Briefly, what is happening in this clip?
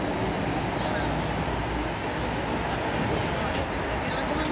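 Busy city street ambience: a steady mix of traffic noise and passers-by talking.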